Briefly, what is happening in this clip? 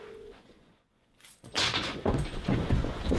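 Telephone ringback tone.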